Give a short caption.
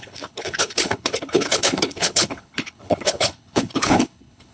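Hand-assembly of a sheet-metal heater base: irregular clicks, taps and short scrapes as a screwdriver drives screws into a steel bracket and metal parts are fitted and set down on a wooden table.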